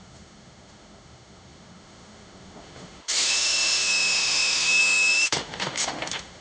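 A compact handheld electric power tool runs for about two seconds with a steady high whine, starting about three seconds in and stopping suddenly. Afterwards come several short knocks and scrapes of wooden parts being handled.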